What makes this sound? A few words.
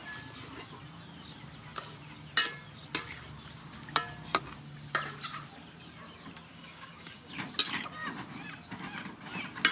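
rooster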